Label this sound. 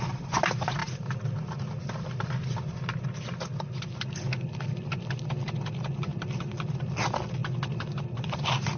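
scissors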